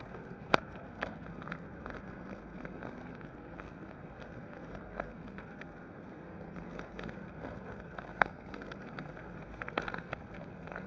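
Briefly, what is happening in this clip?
Bicycle rolling over a gravel forest track, heard through a bike-mounted camera: a steady rolling tyre noise with sharp knocks from bumps a handful of times.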